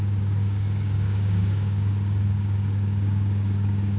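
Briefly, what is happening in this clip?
A steady low hum.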